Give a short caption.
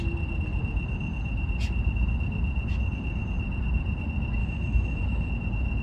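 Crickets singing in one steady, unbroken high trill over a low rumble.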